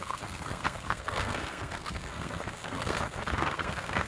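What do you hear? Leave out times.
Wind buffeting the microphone and water rushing and splashing against the hull of a Boston Whaler underway across choppy water, swelling in louder gusts now and then.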